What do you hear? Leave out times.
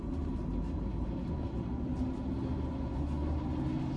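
Cabin ride noise of a 2004 Neoplan electric trolleybus under way.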